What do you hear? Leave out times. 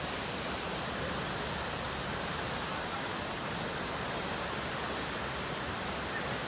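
Steady rushing of churning whitewater from the Eisbach's standing river wave, a dense, unbroken water noise.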